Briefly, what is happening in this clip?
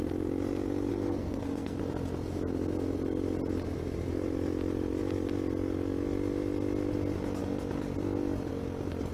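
Trail motorcycle engine running steadily under way on a dirt road. Its note briefly drops and picks up again several times.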